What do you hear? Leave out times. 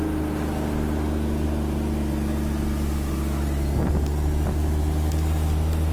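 Humber Pig armoured truck's Rolls-Royce B60 straight-six petrol engine running under way, heard from the open top hatch.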